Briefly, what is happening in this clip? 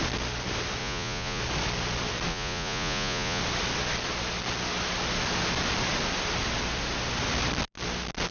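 Loud steady rushing hiss with a low steady hum from the ZOHD Talon in flight, heard through its onboard FPV camera: airflow and the plane's electric motor and propeller, mixed with static.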